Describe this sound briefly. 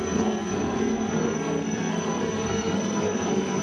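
Industrial centrifugal fan and its electric drive motor running under test: a loud, steady rush of air and machine hum.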